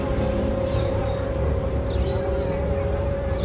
Teslaradio, World Listening Day, Málaga, Andalucia, España - Locus Sonus #WLD2013
Locus Sonus WLD2013 es un pieza de 42 minutos que se realizó en directo los pasados dias 17 y 18 de Julio de 2013 con motivo de la semana de la escucha, transmisiones enmarcadas dentro del World Listening Day.
Utilicé los recursos sonoros del nodo Locus Sonus Malaga Invisible, el cual coordino y recursos de otros nodos de este proyecto asi como de Radio Aporee, mezclándolos en tiempo real con otras fuentes libres que se producian en esos instantes en la red.
+ info en: